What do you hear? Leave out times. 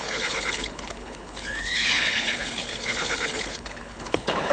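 Horses neighing a few times, with some hoof clopping.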